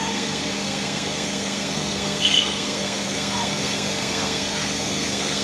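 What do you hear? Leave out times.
Samsung 7 kg front-load washing machine running on test with water in the turning drum: a steady hum with no excess noise from its newly replaced drum bearings and seal.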